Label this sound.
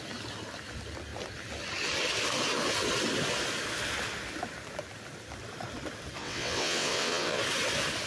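ocean waves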